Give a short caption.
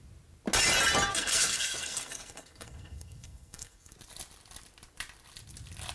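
Foil trading-card pack wrappers crinkling.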